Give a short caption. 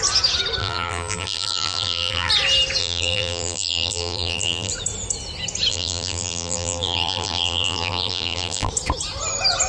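Birds chirping and singing.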